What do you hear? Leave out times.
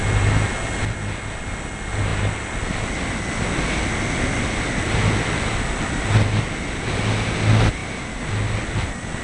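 Airflow rushing over a wing-mounted camera's microphone, with the steady whine of the Parkzone Radian glider's electric motor and propeller.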